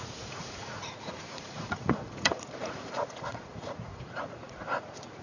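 English springer spaniel running over loose tilled soil and grass, its paws making soft, uneven footfalls, with a sharper knock about two and a half seconds in.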